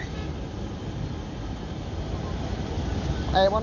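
Steady low outdoor rumble, with a person's voice speaking briefly near the end.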